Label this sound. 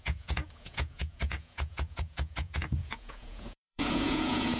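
hammer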